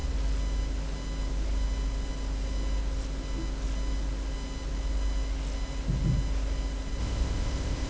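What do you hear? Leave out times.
Steady low hum and rumble with a faint high electrical whine, and a few faint ticks scattered through it; no distinct sound event.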